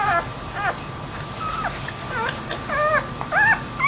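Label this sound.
puppy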